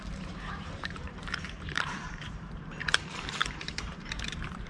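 A cat chewing dry kibble: irregular crisp crunches, the sharpest about three seconds in, over a steady low background hum.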